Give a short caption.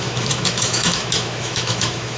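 Irregular small metallic clicks and taps, some in quick clusters, as a shotgun rail's mounting clamp is fitted around the barrel and a bolt is started by hand. A steady low hum runs underneath.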